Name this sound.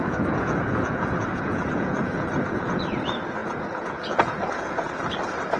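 bicycle ride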